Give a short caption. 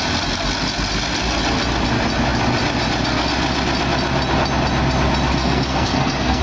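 Horn of a pair of EMD GP16 diesel locomotives sounding for a grade crossing.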